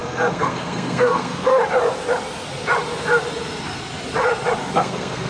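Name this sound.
dogs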